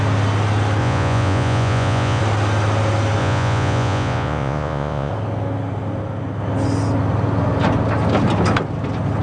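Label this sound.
dump truck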